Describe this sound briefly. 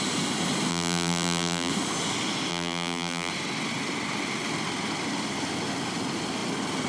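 Airbus H145 helicopter on the ground just after landing, its twin turboshaft engines whining over the rush of the turning main rotor and Fenestron tail rotor.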